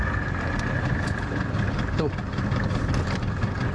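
Suzuki 15 hp outboard motor running steadily, with a few light clicks or knocks over the top.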